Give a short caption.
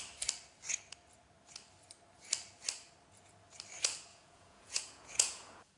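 Scissors snipping through hair.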